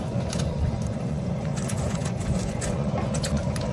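Propane burner under a large stockpot of boiling water, running with a steady low roar. A few light clicks sound over it.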